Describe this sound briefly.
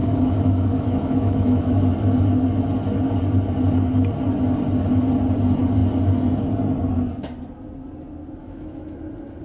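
Homemade waste-oil furnace burning, a steady rumbling roar.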